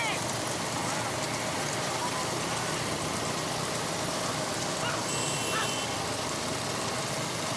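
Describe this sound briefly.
Steady running noise of the motorcycles riding alongside racing bullock carts, with a few short high-pitched cries that rise and fall.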